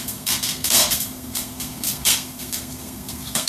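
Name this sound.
clicks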